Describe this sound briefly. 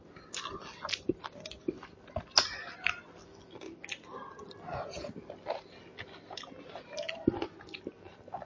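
A person biting and chewing dahi golgappa (crisp hollow puris filled with yogurt), close to a clip-on microphone. Irregular crunches and mouth clicks throughout.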